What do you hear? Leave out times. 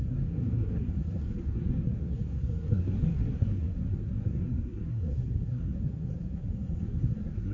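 Wind buffeting the microphone aboard a sailing yacht under way, with water rushing along the hull, heard as a steady low rumble with a faint steady hum.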